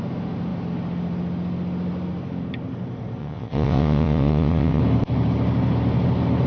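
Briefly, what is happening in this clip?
Heavily loaded dump truck's diesel engine running steadily while under way.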